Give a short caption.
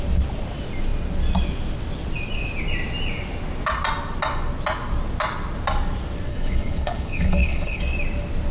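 Wild turkeys calling in several short runs of quick, high yelping notes.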